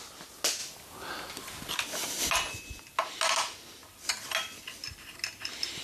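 Spanner clinking on the electric scooter's hub-motor axle nut as it is loosened: a handful of scattered metallic clicks and knocks, the sharpest about two seconds in and a quick run of clicks a second later.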